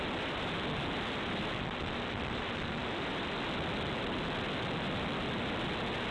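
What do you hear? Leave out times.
Loud, steady wind rush over the onboard camera's microphone as a ParkZone T-28 Trojan radio-control plane flies, with a faint steady hum from its electric motor and propeller under the noise.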